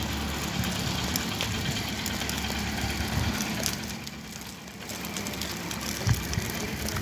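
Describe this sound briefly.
Pushchair wheels rolling over wet asphalt and a gritty dirt path: a steady hiss with many small crackling clicks.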